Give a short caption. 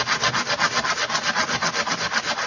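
Hand saw cutting through a thin wooden pole in rapid, even back-and-forth strokes. A couple of short knocks come first.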